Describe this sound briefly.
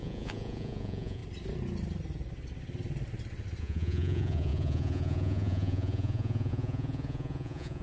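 A motor vehicle's engine running nearby.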